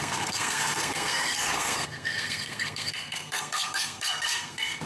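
A metal spoon stirring and scraping inside a stainless steel saucepan. From about two seconds in come a run of quick clinks and taps as the spoon knocks and scrapes the contents out of the tipped pan into a bowl.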